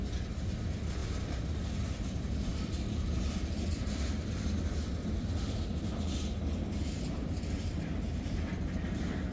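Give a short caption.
Freight cars of a mixed manifest train rolling past: a steady low rumble of steel wheels on rail, with clicks and clacks as the wheels cross rail joints.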